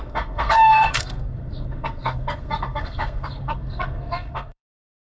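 Chicken clucking in a quick steady run of short clucks, about four a second, with one louder call about a second in. It cuts off abruptly near the end.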